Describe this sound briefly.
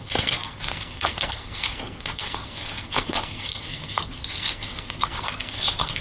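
Whittling knife slicing shavings off a wooden block by hand, an irregular run of short crisp cuts as the sides are tapered.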